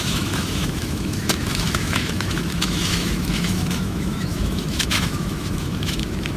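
Dry, crumbly dirt clods crushed and broken apart in bare hands, with gritty crunching and irregular crackles as loose dust and grit trickle down. A steady low rumble runs underneath.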